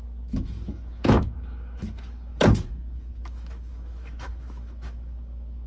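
Wooden cabinet doors in a truck camper being opened and shut: two sharp knocks, about a second in and again about a second and a half later, with a softer knock before them and a few light clicks afterwards.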